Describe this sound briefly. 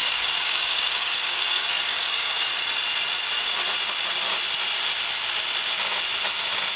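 Einhell 700 W corded circular saw fitted with a Graff Black diamond cutting wheel, spinning up and cutting a long straight line through steel plate with a steady, high-pitched grinding whine.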